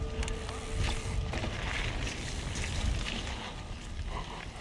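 Mountain bike rolling over a dirt trail, heard from a camera mounted on the rider: a noisy low rumble of tyres and wind with scattered knocks and rattles. A faint steady tone stops about one and a half seconds in.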